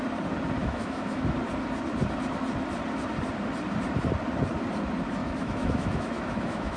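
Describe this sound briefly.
Green colour pencil scratching on drawing paper as a leaf and stem are shaded in, over a steady low hum, with a few faint clicks.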